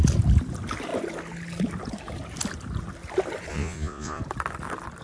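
Paddle of a stand-up paddleboard stroking through lake water: splashes, gurgles and drips from the blade, with a short low rumble at the start.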